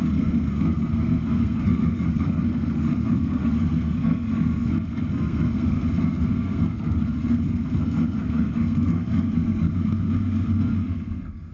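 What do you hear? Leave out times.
A 1967 Camaro drag car's freshly built engine running loudly and steadily at low speed.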